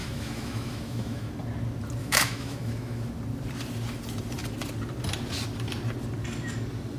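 Camera shutter clicks: two sharp clicks about two and a half seconds apart, then a few fainter ones, over a low steady room hum.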